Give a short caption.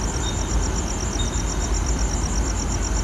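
Crickets chirping in a fast, steady pulsing trill, with brief higher chirps from another insect now and then. A low rumble runs underneath.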